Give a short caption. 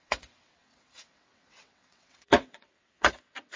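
Sharp knocks and clacks of bamboo being worked with hand tools.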